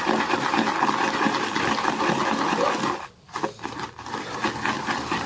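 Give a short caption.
Damp shaving brush swirled briskly in a wooden bowl, whipping soft shaving soap smeared on the bowl's walls into lather with only the water held in the brush: a steady wet, scratchy swishing of bristles against the bowl.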